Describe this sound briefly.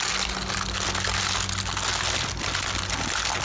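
Aluminium foil crinkling and crackling in irregular bursts as gloved hands unwrap foil-wrapped racks of smoked pork ribs and fold the foil open into trays.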